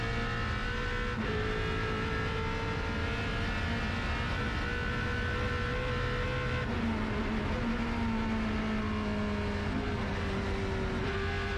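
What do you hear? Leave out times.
Holden Torana touring car's V8 engine heard from inside the cabin at racing speed, the revs climbing and dropping in steps through gear changes and braking.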